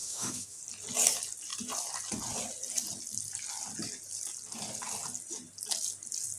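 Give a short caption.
Wooden spatula stirring washed rice through simmering banga (palm-fruit) sauce in a large metal pot.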